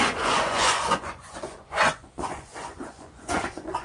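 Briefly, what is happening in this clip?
A cardboard mailer box being handled and opened.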